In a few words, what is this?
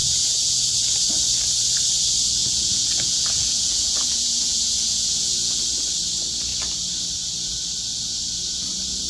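paper handling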